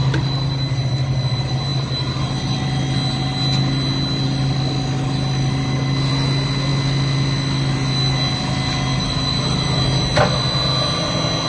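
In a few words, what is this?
electric motor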